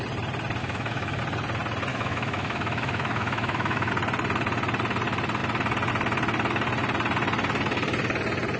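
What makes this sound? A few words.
tractor engine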